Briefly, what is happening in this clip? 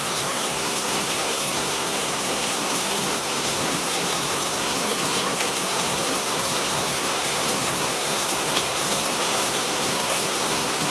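Steady rain falling and splashing, an even hiss with a few sharper drop ticks scattered through it.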